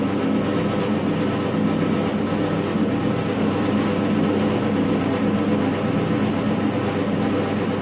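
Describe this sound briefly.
A 10 kg dough kneader running steadily, its motor and drive giving a loud, even drone while the mixing shaft turns through the flour.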